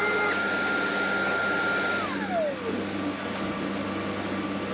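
Random orbital sander running on body filler with a steady whine, then winding down about two seconds in, its pitch falling fast as the pad spins to a stop. A steady rushing noise from the dust-extraction vacuum runs under it and continues.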